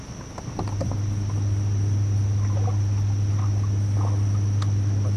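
Electric trolling motor switching on about a second in and running with a steady low hum.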